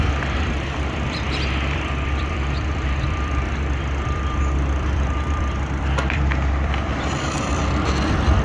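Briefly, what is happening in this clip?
Steady rumble of riding along on a Lectric e-bike.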